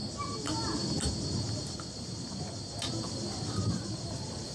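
Close-miked eating: chewing of rice and curry with a few sharp wet mouth smacks, the loudest about a second in, over a steady high-pitched background buzz.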